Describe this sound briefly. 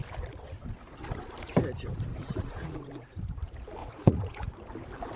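Double-bladed kayak paddle dipping and splashing stroke after stroke, with a few sharp knocks along the way.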